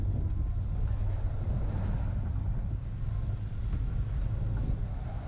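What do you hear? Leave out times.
Open-air trolley bus driving along, heard from a seat on board: a steady low engine drone with road and wind noise.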